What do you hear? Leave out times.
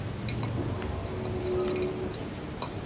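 Blind-box figure and its plastic packaging being handled: a few sharp clicks and snips come in small clusters.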